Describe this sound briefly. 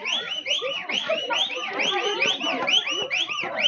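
A crowd of dancers shouting and calling.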